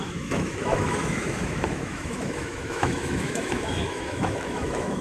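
Steady low rumbling background noise with a few faint clicks scattered through it.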